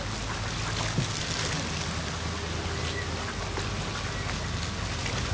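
Steady outdoor ambient noise with faint scattered ticks and a low hum underneath.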